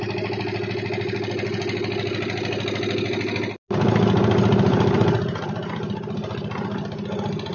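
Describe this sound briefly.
Small wooden fishing boat's engine running steadily under way.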